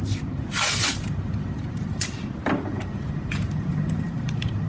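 Adhesive tape being pulled off the roll with a ripping sound about a second in, then shorter tears and rustles of tape. A steady low hum runs underneath.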